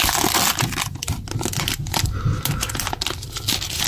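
Foil booster-pack wrapper of a Pokémon trading card pack being torn open by hand, with crinkling and crackling of the foil, loudest in the first second.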